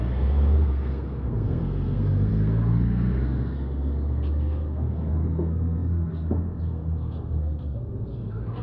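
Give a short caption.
Street traffic.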